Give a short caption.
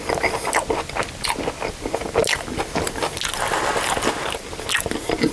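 Close-up biting and chewing of a Subway sub sandwich with crusty bread and fresh vegetables: irregular crisp crunches and clicking mouth sounds.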